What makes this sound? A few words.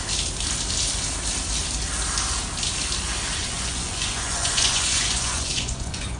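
garden hose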